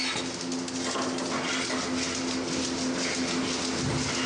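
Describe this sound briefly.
Milking parlor equipment running: a steady machine hum with a fast, even clicking from the milking units.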